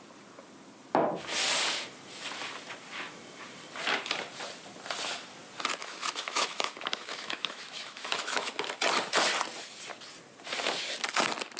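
White paper wrapping crinkling and rustling as it is peeled back by hand from a thick bundle of papers, in irregular bursts starting about half a second in.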